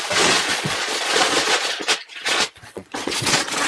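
Brown kraft packing paper crumpled by hand as void fill for a cardboard shipping box: a dense crinkling rush for about two seconds, a brief pause, then more scrunching.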